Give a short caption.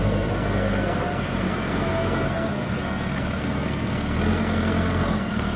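JCB 3DX backhoe loader's diesel engine running, its speed rising and falling several times as the machine drives and lifts.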